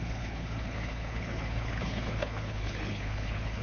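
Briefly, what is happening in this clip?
Cat 257 tracked skid steer's diesel engine running steadily while the machine works its bucket and turns on its rubber tracks.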